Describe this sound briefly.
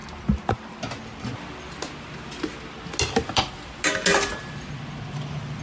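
A metal plate being picked up and handled: a few light clicks.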